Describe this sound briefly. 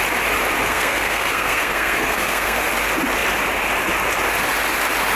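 Floodwater rushing and splashing across a submerged path: a steady, unbroken rush.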